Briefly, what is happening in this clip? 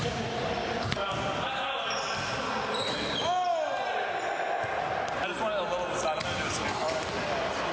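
A basketball bouncing on a hardwood gym floor, with people's voices echoing in the large hall.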